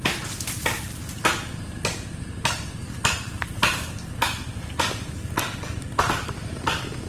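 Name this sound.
chopping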